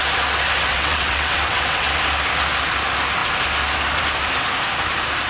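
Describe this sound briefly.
OO gauge model train, a Hornby Railroad Midland Compound hauling four coaches, running along sectional track.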